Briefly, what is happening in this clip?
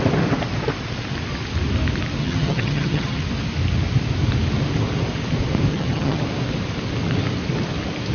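Heavy rain falling steadily, a continuous hiss of downpour on a wet, flooded street.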